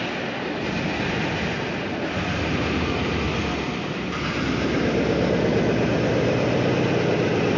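Steady rumble of city street traffic, growing a little louder about four and a half seconds in.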